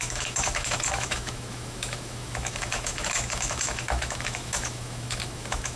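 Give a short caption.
Typing on a Key Tronic Ergoforce KT2001 rubber-dome keyboard: rapid key presses in bursts with short pauses between, over a low steady hum.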